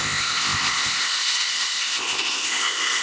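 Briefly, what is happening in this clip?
A power tool runs steadily.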